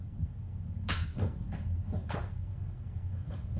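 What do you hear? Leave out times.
Scattered soft knocks, rattles and scratchy rustles, about a dozen short ones in two clusters, as a cat and kittens move about in and around an open cabinet. A steady low hum runs underneath.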